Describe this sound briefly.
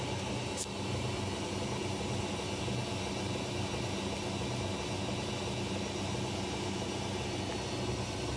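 Daewoo DWD-FT1013 front-loading washing machine running: a steady motor hum with several held tones.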